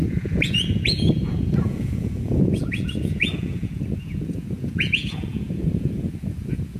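Bird calls: short high chirps that sweep quickly upward, some holding briefly at the top, in a few clusters. Under them is a steady low rumble of wind on the microphone.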